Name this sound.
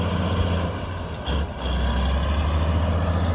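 diesel engine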